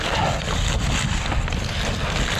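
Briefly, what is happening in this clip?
Wind rushing over the microphone, with a few scattered crackles and rustles from handling and movement.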